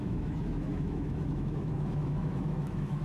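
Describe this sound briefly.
Engines of a passenger tour catamaran running with a steady low drone as it motors slowly in toward the quay.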